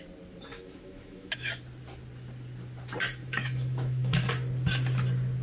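Cutlery clinking against a plate while eating, a handful of sharp clinks scattered through, over a low steady hum that comes in about a second in.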